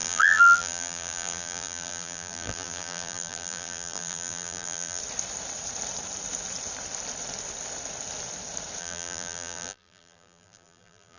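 Marinated kethal fish pieces deep-frying in coconut oil in a clay pot: a steady hissing sizzle that cuts off suddenly about ten seconds in. A brief high squeak sounds about half a second in.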